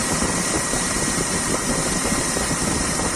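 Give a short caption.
BMW M52TU straight-six engine idling steadily, heard close up in the engine bay, with a steady high whine running through it.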